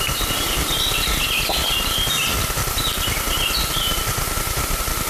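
Small songbirds chirping in quick short phrases over a low, fluttering wind rumble on the microphone, with a thin steady high tone underneath. The sound cuts in abruptly after a brief moment of dead silence at the start.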